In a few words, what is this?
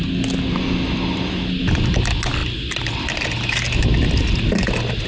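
scissors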